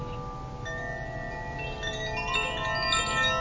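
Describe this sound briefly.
A set of Zaphir chimes set swinging by hand, ringing as clusters of many bright sustained notes that fade slowly. The chiming comes in three waves.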